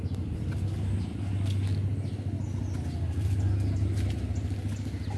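Steady low outdoor rumble, with faint bird chirps and a few light clicks over it.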